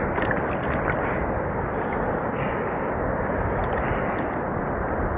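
Steady rush of wind and lapping sea water on a handheld camera's microphone, with a man breathing hard as he catches his breath, a soft breath about every two and a half seconds.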